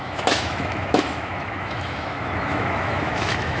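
Steady outdoor background noise that slowly swells toward the end, with a couple of short clicks about half a second and a second in.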